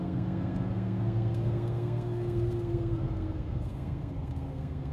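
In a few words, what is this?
car engine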